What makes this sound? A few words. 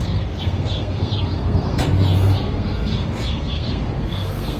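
bird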